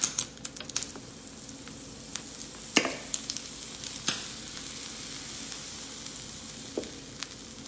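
Waffle batter sizzling as it is ladled onto the hot buttered plates of a waffle iron at medium heat: a steady hiss that builds about a second in, with a few sharp clicks.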